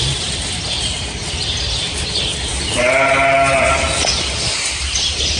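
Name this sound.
sheep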